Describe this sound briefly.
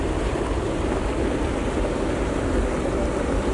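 River water spilling steadily over a low concrete weir, a constant rushing roar of falling water.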